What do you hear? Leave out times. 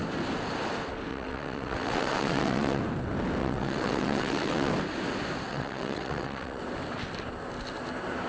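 Jet ski running under way across choppy water, its engine a faint steady hum under loud rushing wind and water noise on the microphone.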